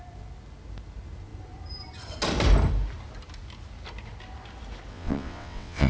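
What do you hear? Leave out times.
A door being handled.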